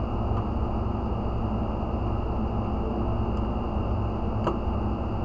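Steady hiss and low hum of room noise, with a single sharp click about three-quarters of the way through.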